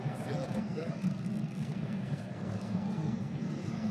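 Indistinct, murmured talk over a steady low rumble.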